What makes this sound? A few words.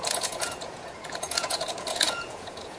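meat grinder handle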